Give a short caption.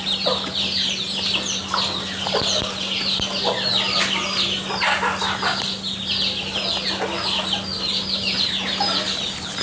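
Hens clucking softly and pecking grain from a wooden trough feeder, with a few sharp clicks of beaks striking the wood. A constant chorus of rapid high-pitched peeps and a steady low hum run underneath.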